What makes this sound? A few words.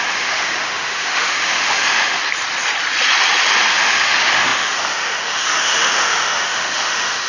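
waves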